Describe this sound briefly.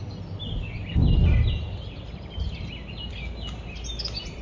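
Many small birds chirping and singing in a busy, overlapping chorus. A few dull low rumbles or thuds come through.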